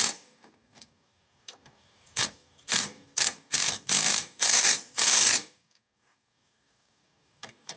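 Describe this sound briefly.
Cordless drill/driver running down the nuts on a tractor rake's tine bolts.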